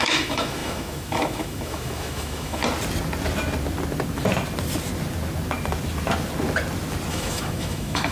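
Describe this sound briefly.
Metal tool clinks and clicks as a flat pedal is fitted to a bicycle crank arm and tightened with a hex wrench.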